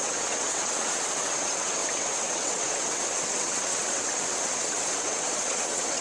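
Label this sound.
stream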